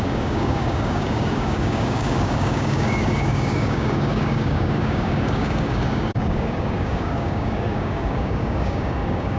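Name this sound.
engine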